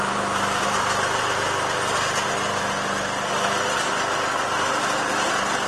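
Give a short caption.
Old Craftsman riding lawn mower's engine running steadily as the mower drives across the lawn.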